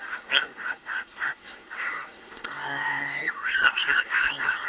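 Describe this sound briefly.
A large flock of birds calling over one another, many short overlapping calls at once.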